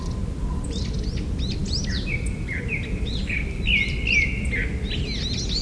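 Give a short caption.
Small birds chirping and singing throughout, in quick runs of short, falling notes, over a faint steady background of outdoor ambience.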